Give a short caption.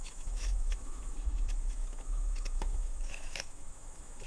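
Insects buzzing.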